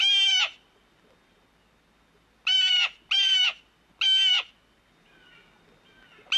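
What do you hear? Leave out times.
Blue jay calling.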